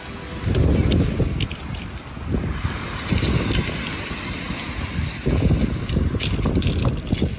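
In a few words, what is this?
wind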